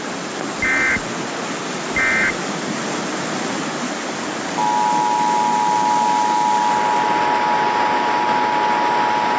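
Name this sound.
floodwater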